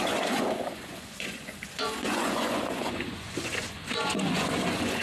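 Chopped okra being stirred with a metal ladle in a large basin of water: a steady wet swishing, with two sharp metallic clinks of the ladle against the basin about two seconds apart.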